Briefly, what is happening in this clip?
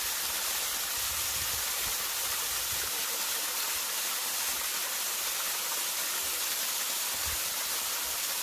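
Small waterfall splashing down a mossy rock face: a steady rush of falling water, with short low rumbles now and then.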